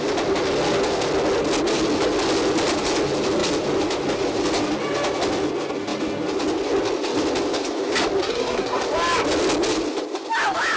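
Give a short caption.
Film sound of a train carriage crashing: a continuous heavy rumble and clatter with people shouting and screaming.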